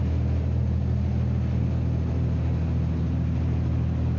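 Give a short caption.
Enclosed lifeboat's diesel inboard engine running steadily in gear ahead during an engine test, heard from inside the canopy.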